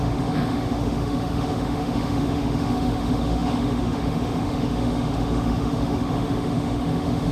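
Steady background hum with a low steady tone, unchanging and with no distinct events.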